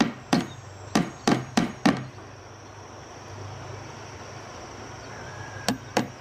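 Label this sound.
hammer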